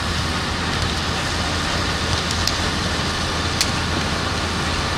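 Steady wind noise rushing on the microphone over open-air beach ambience, broken by two sharp hand slaps during beach volleyball play, about two and a half and nearly four seconds in, the second the louder.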